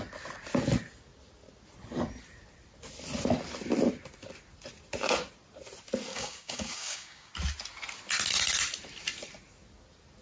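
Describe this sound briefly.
A cardboard perfume tube being handled and opened: irregular scraping, rubbing and tearing noises as its seal sticker is slit with a pointed tool.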